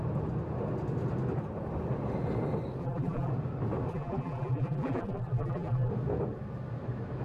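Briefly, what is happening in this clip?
Running noise of a JR Kyushu 783 series electric limited express at speed, heard inside the passenger car: a steady low rumble of wheels on rails and car body, with occasional faint clicks.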